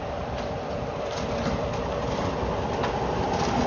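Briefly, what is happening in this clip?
British Rail Class 33 diesel locomotive and its train approaching and passing.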